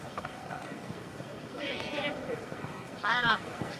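Young players' high-pitched shouts on a soccer pitch: a short call about two seconds in and a louder one near the end, over the faint background noise of the game.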